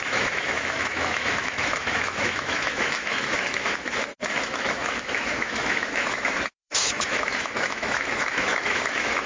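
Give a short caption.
Audience applauding steadily.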